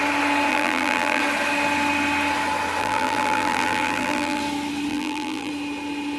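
Old engine-driven farm blower fan running at speed: a steady whirring hum over a rush of air.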